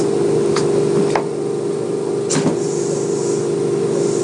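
Interior running sound of a Kintetsu 9200 series field-chopper-controlled electric train: a steady hum from the motors and gearing, with a few sharp clacks as the wheels pass over rail joints.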